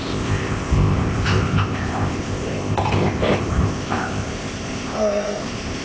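Steady hum and hiss of injection-moulding machinery, with a handful of sharp knocks and clacks from about a second in to past the middle.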